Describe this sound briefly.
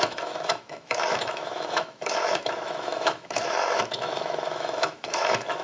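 ITT 554 rotary wall telephone's dial being turned and spinning back digit after digit.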